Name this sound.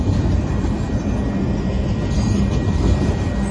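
train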